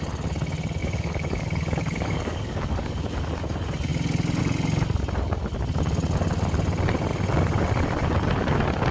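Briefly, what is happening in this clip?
Motorcycle engine running on the move, a steady low rumble with wind rushing over the microphone.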